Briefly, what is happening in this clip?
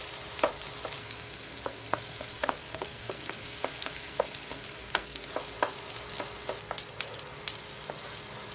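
Chopped garlic sizzling in hot oil in a frying pan, stirred with a wooden spatula that clicks and scrapes against the pan.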